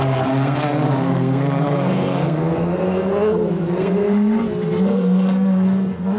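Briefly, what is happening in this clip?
Several bilcross race cars' engines revving hard through a corner, pitch rising and falling with throttle and gear changes, with some tyre squeal.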